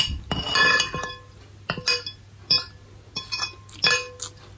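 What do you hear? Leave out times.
Metal spoon and fork clinking and scraping against a ceramic plate while gathering up the last of the fried rice, with chewing in between.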